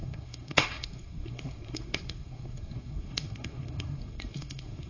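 Wood campfire in a stone fire pit crackling, with scattered sharp pops; the loudest pop comes a little under a second in. A low steady hum runs underneath.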